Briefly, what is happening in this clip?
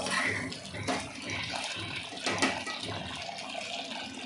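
Chicken gravy simmering in a pot: a steady bubbling hiss.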